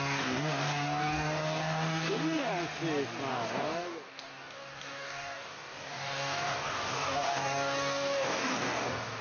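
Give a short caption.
Trabant P60 rally car's two-cylinder two-stroke engine running hard at high revs on several passes.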